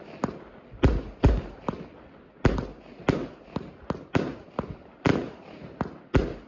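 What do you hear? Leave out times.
A 200-shot compound fireworks battery firing shot after shot.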